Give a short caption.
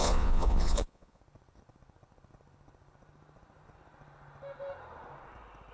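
Car driving, heard from inside with a dashcam.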